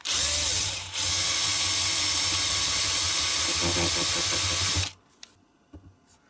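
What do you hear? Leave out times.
Power drill running as it drills out the rivet post on a diecast toy car's metal base.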